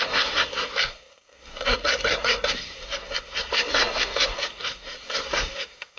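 Flat hand file rasping on a piece of cow bone in quick, even strokes, faint. It pauses briefly about a second in, then runs on until it stops about five and a half seconds in.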